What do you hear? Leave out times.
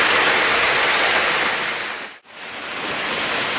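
Märklin HO-scale model trains rolling along the layout's track with a steady rolling noise of wheels on rails.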